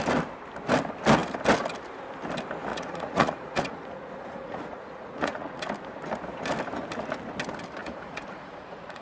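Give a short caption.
Street traffic and road noise heard from a moving electric bike, with many sharp knocks and rattles throughout.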